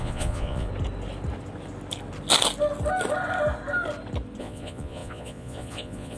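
Close mouth sounds of eating by hand: chewing and lip-smack clicks, with one sharp, loud smack about two seconds in. Just after it a chicken calls briefly in the background.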